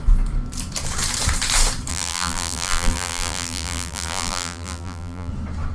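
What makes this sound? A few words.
card pack wrapper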